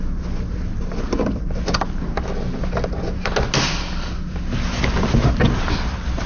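Scattered clicks and knocks of a screwdriver and a car's plastic door trim being handled as the door panel's Torx screws are undone, loudest in a cluster near the end, over a steady low hum.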